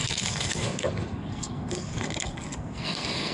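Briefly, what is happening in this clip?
Vinyl wrap strip and its paper backing being handled and peeled: faint crinkling and tearing.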